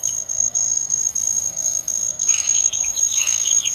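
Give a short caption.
Many small birds chirping, over a steady high whine.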